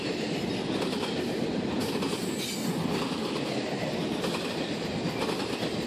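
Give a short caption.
CSX freight train running past close, its wheels rattling over the rails and a railroad diamond crossing in a steady, evenly spaced clatter under a continuous rolling rumble.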